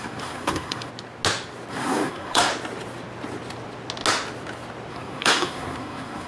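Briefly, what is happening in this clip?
Plastic snap-in clips of an ASUS TUF FX505D laptop's screen bezel popping loose as the bezel is pried off by hand.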